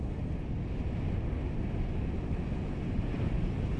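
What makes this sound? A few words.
wind noise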